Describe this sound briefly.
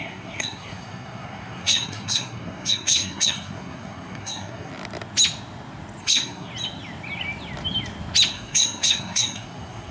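American robins giving repeated short, sharp alarm calls in irregular clusters.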